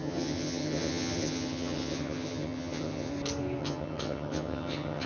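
Handling noise: rubbing and scuffing of plastic toy figures, then a run of light clicks from about three and a half seconds in, over a steady hum.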